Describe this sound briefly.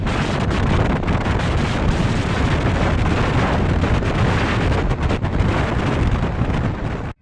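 Wind buffeting the microphone and the running noise of a passenger train's coaches at speed, heard from an open train window.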